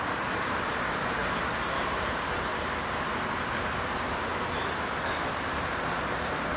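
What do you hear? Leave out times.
Steady city road-traffic noise, a continuous even wash of car sound.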